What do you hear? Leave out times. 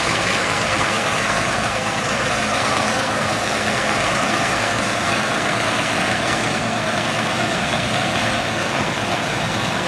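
A John Deere combine and the tractor pulling a grain cart beside it running steadily, their diesel engines and harvesting machinery giving an even, unbroken hum.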